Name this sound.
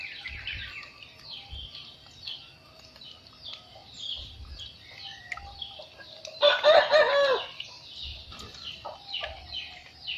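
rooster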